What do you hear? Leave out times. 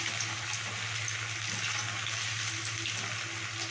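Hot oil sizzling and bubbling steadily as maida-and-cornflour-coated cauliflower florets deep-fry in a kadai, with a few light clicks of a wire spider skimmer against the pan.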